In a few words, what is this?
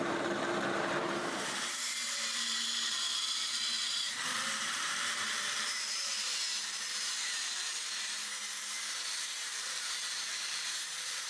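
power tools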